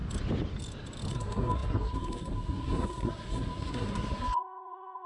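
Wind and surf rushing on the microphone, with the clicking whir of a large saltwater spinning reel being cranked against a fighting fish. About four and a half seconds in, all the sound cuts out for about a second under a steady single-pitch censor bleep.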